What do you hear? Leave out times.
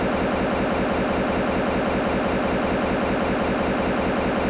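Loud, unchanging static-like noise with a fine buzz, covering every frequency and drowning out the interview speech: a corrupted or distorted audio track.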